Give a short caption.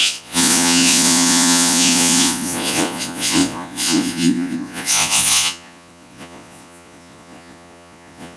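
Water from a tap running into a sink.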